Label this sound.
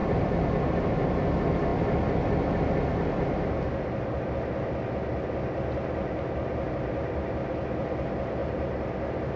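diesel locomotive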